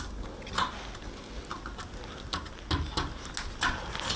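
Small plastic clicks and taps as a DDR3 memory stick is worked down into a motherboard's DIMM slot, a tight squeeze against a tower CPU cooler. The clicks are sparse at first, with one sharper click about half a second in, and come thick and fast from about two and a half seconds in.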